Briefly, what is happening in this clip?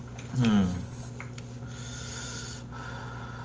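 Noodles being slurped from a cup in a few noisy pulls.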